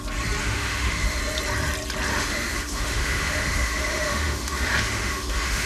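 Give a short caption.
Tormach 1100MX CNC mill spindle running at 1200 RPM while it rigid-taps M8 form-tap threads in aluminium, with flood coolant splashing steadily over the part.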